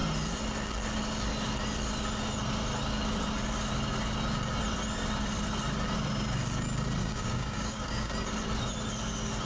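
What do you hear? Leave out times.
Dental handpiece drilling on an impacted wisdom tooth during surgery, running steadily.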